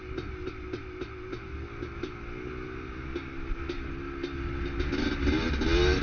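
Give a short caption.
Honda TRX250R quad's two-stroke single-cylinder engine being ridden hard along a dirt trail, its pitch rising and falling as the throttle opens and closes.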